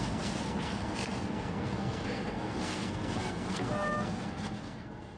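Car cabin noise from a moving car: steady engine and road rumble with scattered knocks and clicks, a sharper knock and a brief high squeak about three and a half seconds in, then everything fades out near the end.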